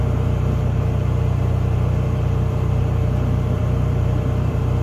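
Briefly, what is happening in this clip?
Steady, loud machine drone with a low hum and a faint even pulsing underneath; it does not change.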